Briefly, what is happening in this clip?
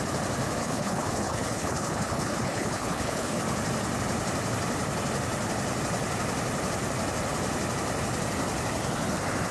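Water spilling over a long cascade wall and falling into a pool, a steady, unbroken splashing.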